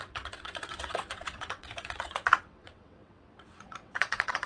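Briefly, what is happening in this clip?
Typing on a Xenics STORMX TITAN SE membrane gaming keyboard.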